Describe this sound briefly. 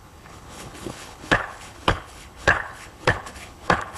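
Hultafors hatchet striking a wooden stake: about fifteen sharp knocks in uneven runs.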